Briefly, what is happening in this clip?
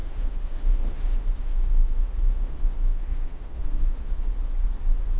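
Crickets chirping in a rapid, even pulse over a steady low rumble.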